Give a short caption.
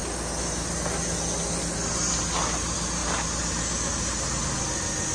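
Heavy-haul semi truck's diesel engine idling steadily.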